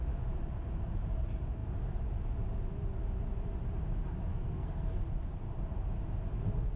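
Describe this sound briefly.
Steady road and engine noise inside a moving car: a low rumble from tyres and engine with a faint steady hum over it.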